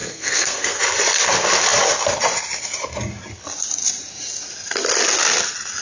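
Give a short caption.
Close hands handling paper or a small white object: rustling, crinkling and scraping.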